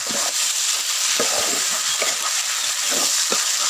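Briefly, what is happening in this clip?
Pork and taro frying in a black wok over a wood fire, sizzling steadily while being stirred.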